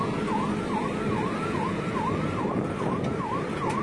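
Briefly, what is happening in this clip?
Ambulance siren sounding a fast yelp.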